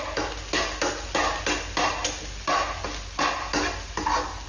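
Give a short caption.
Fried rice being stir-fried in a nonstick wok.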